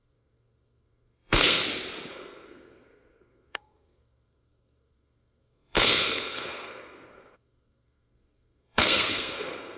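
An AR-15-style rifle chambered in 22 Nosler fires three shots a few seconds apart, each followed by an echo that fades over about a second. A faint click comes between the first and second shots, and a steady high insect trill runs underneath.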